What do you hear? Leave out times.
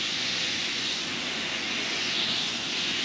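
City street ambience.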